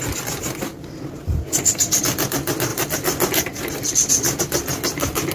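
Rapid back-and-forth scrubbing and rubbing on a kitchen cabinet shelf during cleaning, about six strokes a second, easing off briefly about half a second in before going on.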